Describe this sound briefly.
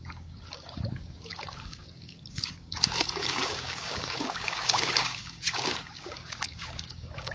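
Shallow muddy water splashing and sloshing in irregular bursts as hands grope through it and around a bamboo plunge basket fish trap, with a few heavier splashes.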